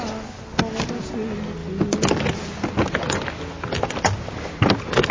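Footsteps on loose rock scree: boots stepping and stones clacking against each other in irregular knocks, the loudest about three and a half seconds in.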